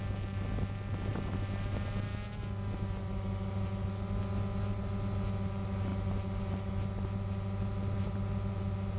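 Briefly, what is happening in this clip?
DJI Phantom quadcopter's motors and propellers whining steadily, heard from the camera mounted on the drone.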